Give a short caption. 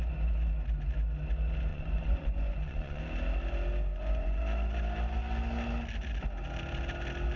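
Caterham Seven 1.6 Supersport's engine heard onboard at full track speed. It revs up through the gears.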